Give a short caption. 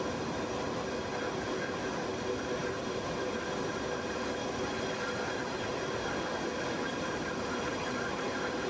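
Steady turbine noise from a parked military transport jet: an even rushing hiss with several high, level whining tones over it.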